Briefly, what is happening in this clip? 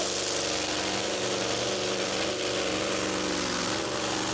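Tuned diesel pulling trucks running flat out under load against their brake sleds, a steady heavy engine drone.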